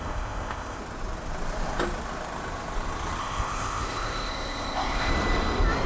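Pesa Swing low-floor tram running along the rails, pulling away from the stop. About four and a half seconds in, its traction motors give a whine that rises in pitch as it picks up speed.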